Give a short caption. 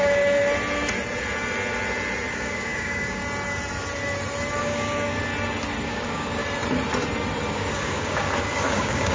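Komatsu tracked hydraulic excavator's diesel engine running steadily as it works brush and soil with its bucket.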